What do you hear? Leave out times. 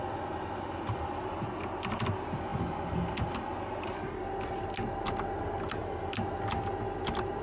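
Keys of a KLIM Domination keyboard with blue switches being pressed.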